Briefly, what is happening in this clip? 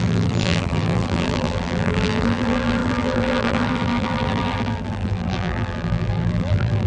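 Off-road 4x4 engines revving hard as the vehicles climb a sand dune, the engine pitch rising and falling again and again with the throttle.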